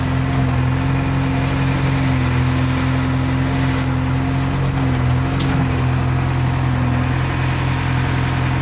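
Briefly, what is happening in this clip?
JCB 3DX backhoe loader's diesel engine running steadily, heard from inside the cab, its speed dipping briefly a few times.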